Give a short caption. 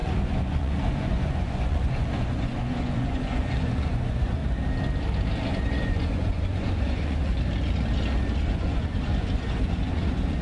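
A procession of Mazda MX-5 Miatas and other small roadsters driving past at slow parade pace: many engines running at low revs together, with engine notes rising and falling as cars go by.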